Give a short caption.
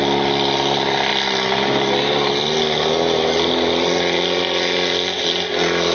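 Farm tractor's diesel engine running hard under full load as it pulls a weight-transfer sled.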